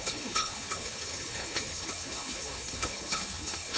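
Cabbage and other vegetables sizzling on a flat iron griddle while two metal spatulas scrape and toss them. The spatulas strike the griddle with sharp, irregular metallic clinks, several each second.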